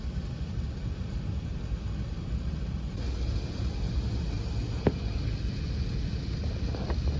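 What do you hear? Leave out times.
Steady low rumble inside an Airbus A380's cabin at a window seat over the wing, from the engines and airflow as the airliner descends on approach.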